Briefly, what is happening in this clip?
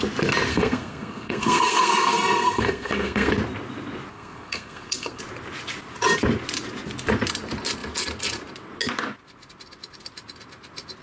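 Clanks, knocks and clinks of metal parts and hand tools handled on a wooden workbench as a rusty car drum-brake and hub assembly is set down and its brake drum taken off.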